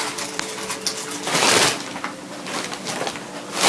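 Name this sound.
wrapping paper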